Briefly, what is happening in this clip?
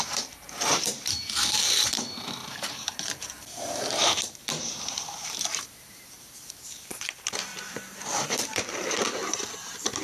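Fingerboard (finger skateboard) tricks on a granite countertop: irregular sharp clacks as the little board pops and lands, with stretches of the small wheels rolling on the stone between them.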